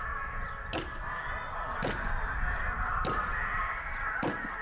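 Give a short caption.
An axe chopping into the wooden trunk of a maypole.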